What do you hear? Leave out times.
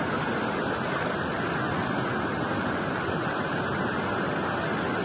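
Floodwater rushing, a steady loud noise of flowing water.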